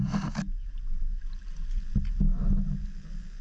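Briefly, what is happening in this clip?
Water sloshing and knocking around a GoPro camera held under shallow sea water. It is heard muffled over a steady low rumble, with irregular surges and small clicks.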